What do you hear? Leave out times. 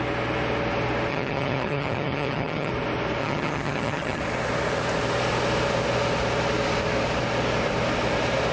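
Steady engine noise on an airport apron, from running aircraft engines and ground equipment.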